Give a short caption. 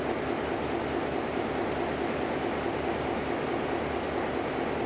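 CFL 1604 diesel-electric locomotive (1955) standing still with its diesel engine running steadily at idle.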